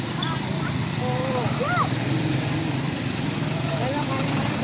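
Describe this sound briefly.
Outdoor street-market ambience: indistinct voices and chatter over a steady low vehicle engine rumble.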